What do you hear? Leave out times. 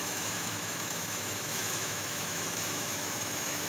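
Hydraulic drive of a telescopic yacht crane running steadily as the boom is retracted and lowered.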